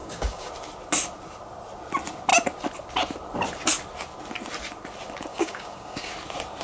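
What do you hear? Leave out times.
Pug puppy moving about in a wire crate: scattered short clicks and knocks.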